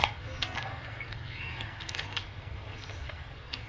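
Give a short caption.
Eating by hand from a metal tray: scattered sharp clicks and mouth smacks from chewing and fingers picking at the food. Short animal calls sound in the background.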